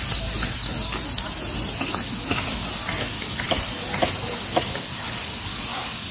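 Insects chirring steadily in forest, a constant high-pitched drone, with a few short light clicks scattered through it.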